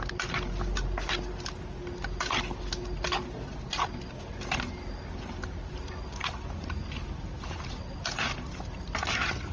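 A spoon stirring raw chicken wings and chili sauce in an aluminium basin: irregular clinks and knocks of the spoon against the metal bowl as the wings are tossed.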